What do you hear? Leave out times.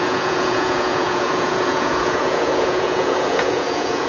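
Hoover Bagless Twin Chamber upright vacuum cleaner running steadily while it is pushed over carpet, picking up shredded paper, with a constant motor tone under the rush of air.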